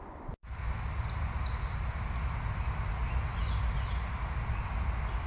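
Outdoor ambience: a steady low rumble of wind on the microphone with a few short bird chirps. It starts after a brief dropout just under half a second in.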